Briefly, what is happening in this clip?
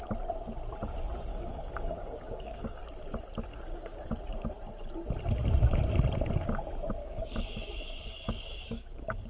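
Scuba diver breathing through a regulator underwater.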